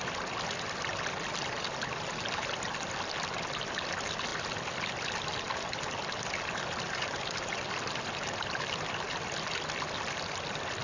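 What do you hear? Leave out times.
Steady trickle and splash of water running into an aquarium, as from its filter outflow.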